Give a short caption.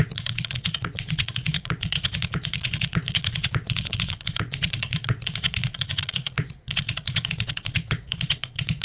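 NEO80 mechanical keyboard being typed on steadily: a fast, continuous stream of keystroke clacks from Gateron sample switches in an aluminium plate on gasket-jacket mounts, with no foam inside the case. There are a few brief pauses in the typing.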